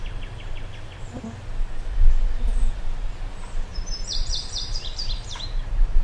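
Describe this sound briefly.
Outdoor park ambience.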